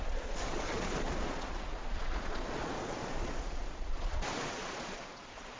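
Sea waves washing against the shore, with wind blowing on the microphone; the low wind rumble drops out about four and a half seconds in, leaving the softer wash of the water.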